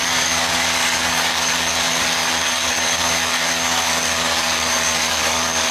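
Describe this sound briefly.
Worx WX354 Slammer brushless cordless hammer drill boring into a hard concrete floor with an old masonry bit: a few short stabs on the trigger.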